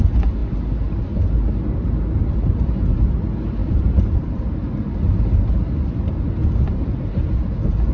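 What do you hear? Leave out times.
Steady low rumble of a car driving on a wet road, heard from inside the cabin: engine and tyre noise on the rain-soaked pavement. A few faint ticks come through at scattered moments.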